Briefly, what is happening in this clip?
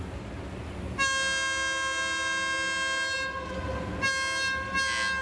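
Multi-note air horn of a KTM Class 23 Hitachi-built diesel locomotive sounding two blasts.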